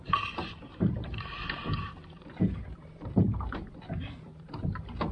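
A wooden paddle stroking through lake water beside a small sailboat's hull, with irregular swishes and splashes about once a second; the boat is being paddled because there is no wind to sail.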